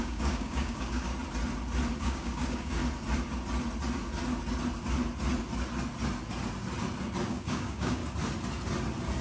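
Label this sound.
race car engine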